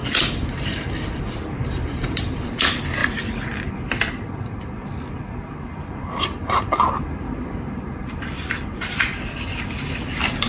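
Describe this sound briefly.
A glass jar being opened by hand: sharp crackles and snaps as the plastic wrapping around the cap is torn off.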